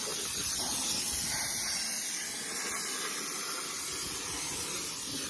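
Compressed-air blow gun hissing steadily as it blows water off a wet engine bay to dry it.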